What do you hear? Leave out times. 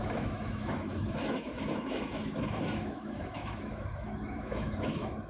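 Small crawler rotary drilling rig at work: its engine and hydraulics run steadily while the auger turns and is lowered, with scattered knocks and clatter.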